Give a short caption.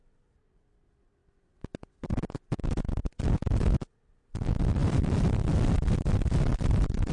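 Radio static from a weak analog FPV video link, recorded by the goggles.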